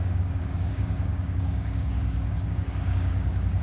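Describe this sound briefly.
Tugboat's engine droning steadily across the water, a low rumble with a constant hum. Faint high chirps come through a few times.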